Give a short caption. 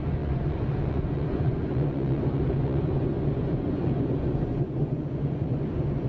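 Automatic car wash blower dryers running loud and steady with a low hum, heard from inside the car.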